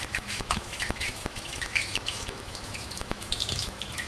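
Panch phoron spices and a dried red chilli crackling in hot mustard oil in a steel wok, with scattered, irregular sharp pops and ticks as the whole spices fry for the tempering, stirred with a spatula.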